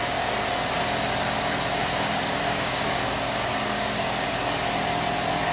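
Steady background hum and hiss of room noise, with faint steady tones running through it.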